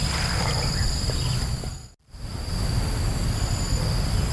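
Outdoor ambience: a steady high-pitched insect drone over a low rumble, cutting out for a moment about halfway through.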